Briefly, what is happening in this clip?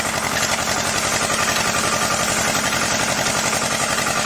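Tractor engine running steadily with a fast, even chugging pulse while pulling a ginger seed planter, with a steady thin whine over it.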